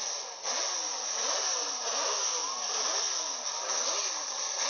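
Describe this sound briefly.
1967 Honda RA300 Formula One car's 3-litre V12 revved again and again in quick blips, its pitch rising and falling over and over.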